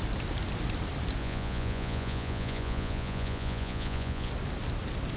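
Steady rain falling, a soft even hiss with many scattered drop ticks.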